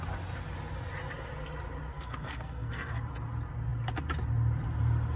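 Plastic fork scraping and tapping against a paperboard fry tray, making a few short sharp clicks, with chewing. Underneath is a low steady hum that grows louder in the second half.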